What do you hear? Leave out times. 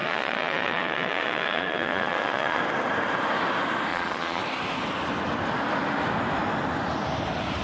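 Boeing 737-900 jet engines during a landing: steady jet noise on approach with a faint falling whine around touchdown.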